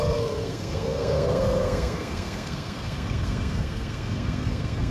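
Wind buffeting the microphone in uneven gusts, a heavy low rumble. A faint wavering hum sits over it for the first two seconds.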